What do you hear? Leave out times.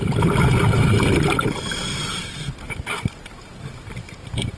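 A diver's underwater breathing.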